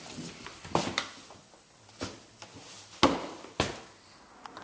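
Several irregular sharp knocks and thuds, the loudest a little past the middle, over low rustling handling noise.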